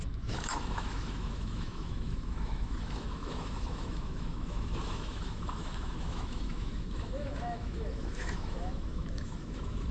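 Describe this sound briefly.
Steady low rumble of wind buffeting the microphone outdoors.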